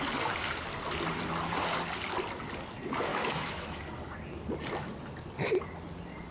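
Swimming-pool water splashing and sloshing as children move about in it, with a sharper splash about five seconds in.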